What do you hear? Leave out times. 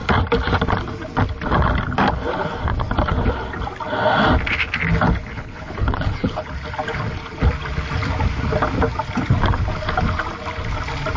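Small sailing dinghy's hull splashing and slapping through shallow surf and chop as it gets under way, with a rumble of wind on the microphone.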